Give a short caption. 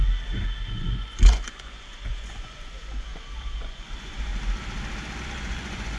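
Hire kart's Honda four-stroke engine running hard, with heavy low rumble and vibration on the onboard camera.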